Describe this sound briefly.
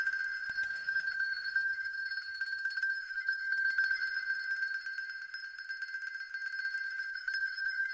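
Bell-like metallic tones in the performance's soundtrack: three high struck chimes, each ringing out and fading.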